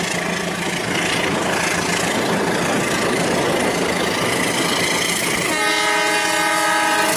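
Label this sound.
train horn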